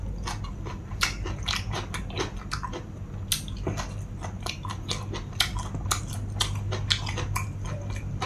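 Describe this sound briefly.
Close-miked chewing and biting of a spicy long-bean salad with raw green vegetables, with many crisp crunches and wet mouth clicks in no set rhythm, over a steady low hum.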